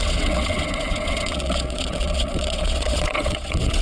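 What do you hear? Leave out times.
Steady rush of wind and riding noise on a cyclocross bike's onboard camera microphone, with many small knocks and rattles from the bike over rough ground.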